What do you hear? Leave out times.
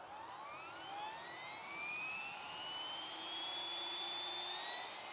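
Esky King 3 electric RC helicopter spooling up.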